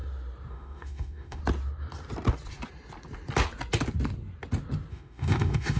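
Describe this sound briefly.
Plastic DVD cases handled, opened and closed.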